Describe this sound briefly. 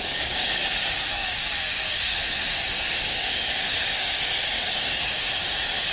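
Small, gentle ocean waves washing up on a sandy beach.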